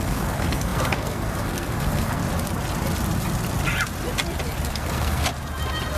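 Hamburger patties with cheese sizzling on a hot flat-top griddle: a steady hiss with scattered pops of grease, over a low steady rumble.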